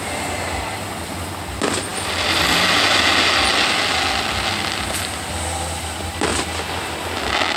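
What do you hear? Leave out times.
Distant aerial firework shells bursting.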